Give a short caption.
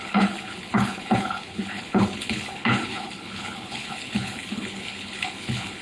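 Wooden spoon stirring raisins, carrots and almonds in a nonstick frying pan, knocking and scraping against the pan at irregular intervals, over a light sizzle of the food roasting in a little oil.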